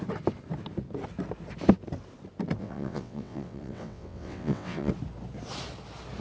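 Hands handling a cable and plug at a socket in plastic car interior trim: a series of sharp plastic clicks and knocks with rustling, and a brief swish about five and a half seconds in.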